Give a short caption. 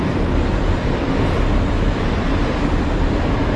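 City street traffic: a steady rumble of passing cars and other vehicles.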